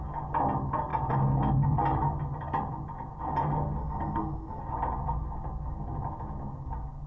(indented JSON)
{
  "title": "Vilnius, Lithuania, flag stick",
  "date": "2020-10-17 14:05:00",
  "description": "Winter skiing tracks and lifts. Geophone on flag stick.",
  "latitude": "54.66",
  "longitude": "25.31",
  "altitude": "220",
  "timezone": "Europe/Vilnius"
}